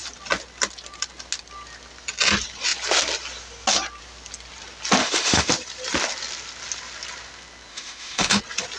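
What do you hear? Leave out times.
Plastic sheeting crinkling and rustling under hands as pins are set into a crocheted doily to block it, with scattered soft clicks and taps. There are several louder crinkly bursts.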